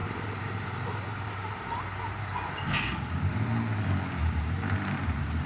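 Heavy diesel engine running, its note wavering up and down in pitch in the second half, with a short hiss about three seconds in.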